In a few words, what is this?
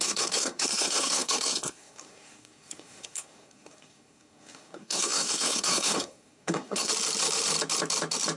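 sewing machine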